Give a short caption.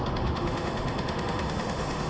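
Small tiller outboard motor on a jon boat running steadily, an even hum that holds at one level throughout.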